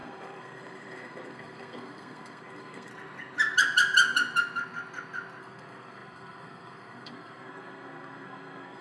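A 3/4-inch carbide end mill spinning in the Tormach 15L lathe's chuck, cutting through a turret boring bar holder over a steady machine hum. About three seconds in, the cut gives a loud burst of high-pitched ringing in quick pulses, about five a second, which dies away over about two seconds: the end mill chattering as it plunges.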